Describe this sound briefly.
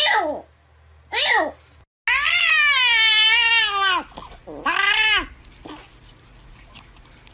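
A spotted kitten meows into a bowl of water.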